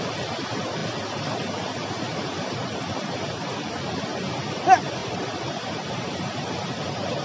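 Steady rush of a stream running strong in the rainy season, with one brief sharp squeak about four and a half seconds in.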